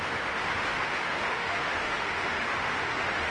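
A large arena audience applauding steadily, greeting a point just awarded by the referee's raised flag.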